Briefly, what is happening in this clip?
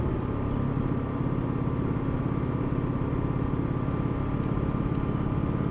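A vehicle's engine running steadily while driving slowly along a paved road.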